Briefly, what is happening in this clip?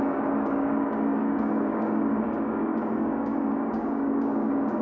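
Large Chau gong played continuously with a felt mallet: a dense, steady wash of overlapping tones, heaviest in a low hum, kept going by soft, evenly repeated strokes.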